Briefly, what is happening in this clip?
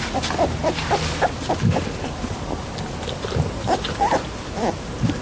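Greater Swiss Mountain Dog puppies whimpering in many short, frequent squeaks.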